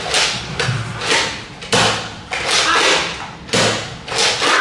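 Green plastic toy blaster fired again and again, a sharp crack with a short fading tail each time, about two shots a second at an uneven pace.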